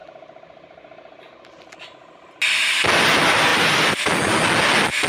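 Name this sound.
angle grinder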